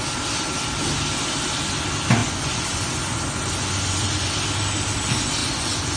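Leather edge-dyeing machine running: a steady hiss with a low hum and a faint steady whine, and one short click about two seconds in.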